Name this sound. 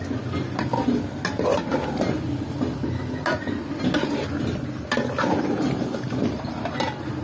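stirring spoon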